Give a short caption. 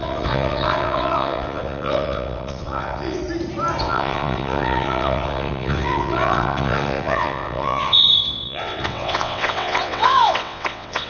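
Youth basketball game in an echoing gym: a basketball dribbling on the hardwood floor, sneakers squeaking, and spectators talking throughout.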